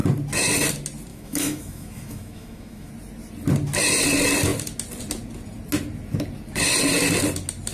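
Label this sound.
sewing machine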